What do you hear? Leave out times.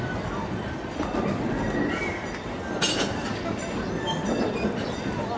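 Passenger coach of the Cedar Point & Lake Erie narrow-gauge railroad rolling along, heard from aboard: a steady rumble of wheels on track with occasional sharp clicks from the rails, and riders' voices mixed in.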